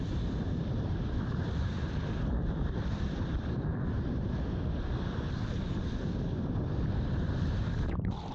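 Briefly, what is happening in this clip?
Wind buffeting an action camera's microphone, over the rush of breaking surf and water, while riding a wave.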